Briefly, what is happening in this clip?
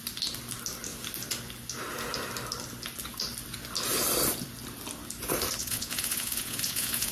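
Eating sounds: instant ramen noodles slurped and chewed.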